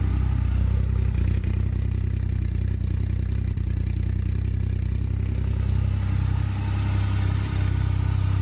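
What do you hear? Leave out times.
Triumph Rocket 3 GT's 2,500 cc three-cylinder engine idling steadily, freshly started.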